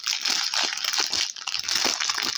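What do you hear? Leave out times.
Small plastic sachets of diamond-painting drills crinkling and rustling as they are handled, in a dense run of crackles and little clicks.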